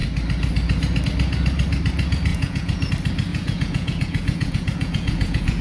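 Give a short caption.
A faint, steady background drone with rapid, even pulsing, like a small engine running at a constant speed.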